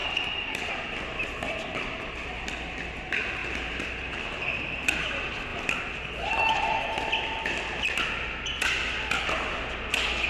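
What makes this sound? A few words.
pickleball paddle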